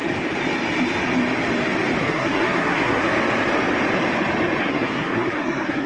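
An Indian Railways AC double-decker express train passing close by on the near track, its coaches and tail-end luggage-brake-and-generator car running over the rails with a steady, loud rumble of wheels.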